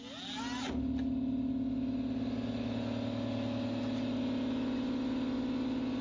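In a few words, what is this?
cut-off grinder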